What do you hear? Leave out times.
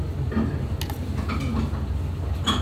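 Dishes and utensils clinking and clattering during restaurant kitchen work over a steady low hum.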